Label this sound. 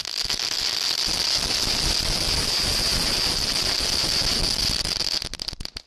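firecracker string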